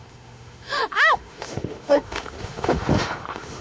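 Two short cries, rising and falling in pitch, about a second in, then scuffling of feet and bodies with another brief vocal sound as a woman sags into a man's arms.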